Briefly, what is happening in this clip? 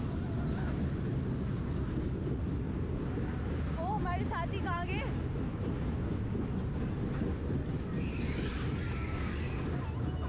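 Fairground dragon train ride running along its track, a continuous loud low rumble and rattle of the cars.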